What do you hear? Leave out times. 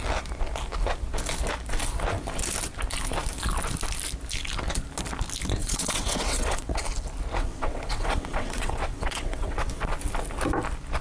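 Close-miked chewing and lip smacking of handfuls of mutton curry and vegetable pulao eaten by hand: a dense run of short clicks and smacks. The hand also squishes and scrapes rice on a foil-lined tray.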